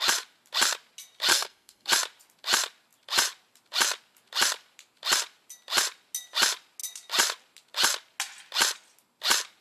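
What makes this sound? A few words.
rifle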